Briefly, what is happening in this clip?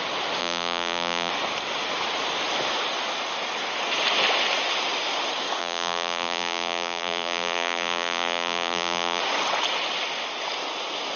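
Baltic Sea surf.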